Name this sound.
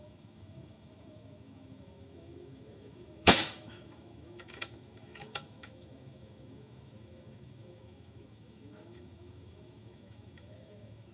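air rifle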